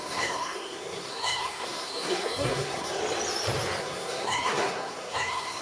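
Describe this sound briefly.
Several Traxxas Slash electric RC short-course trucks racing on a carpet track, their motors whining up and down with the throttle. A steady high tone cuts in and out repeatedly, and there are scattered knocks through the run.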